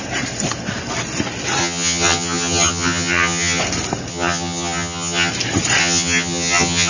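American bully puppies play-fighting on a concrete floor: a steady run of short, irregular scuffling noises and dog sounds as they wrestle.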